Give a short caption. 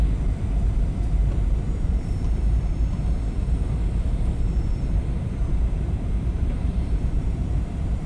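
Steady, loud cabin noise inside a Boeing 737-800 on final approach: a deep rumble of airflow and engines, with faint high whining tones above it.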